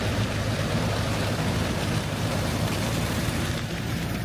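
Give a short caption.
Fendt Ideal combine harvester running in corn with its Geringhoff 12-row chopping corn head.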